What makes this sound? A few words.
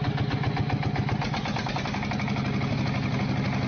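engine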